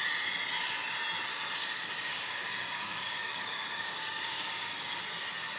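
O scale model train cars rolling along the track past the microphone, a steady rolling rumble and whir that eases off slightly as the train moves away.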